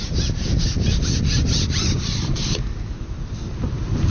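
Carbon fishing pole being pulled back across its roller and rest, a rhythmic rubbing rasp about five times a second that stops suddenly partway through, over wind rumble on the microphone.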